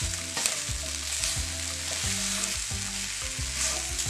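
Pork pigtail pieces sizzling in a cast-iron skillet as they are stirred with a wooden spoon. The spoon knocks against the pan a few times, most sharply near the end.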